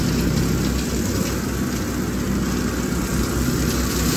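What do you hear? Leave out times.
Kubota L3901 tractor's three-cylinder diesel engine running under load while its PTO-driven Land Pride brush hog (rotary cutter) mows through thick brush.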